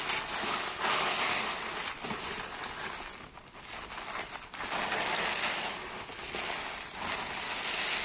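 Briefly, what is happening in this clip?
A large porous car sponge soaked in soapy water, squeezed and pressed by hand. It makes wet, crackling squelches that come in repeated surges.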